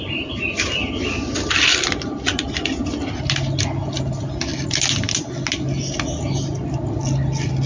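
Small foil sachets crinkling and clicking as a hand handles them, in scattered short crackles.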